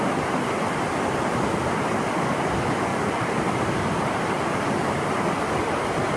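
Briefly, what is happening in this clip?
Waterfall pouring over a low dam into river rapids: a steady, unbroken rush of water.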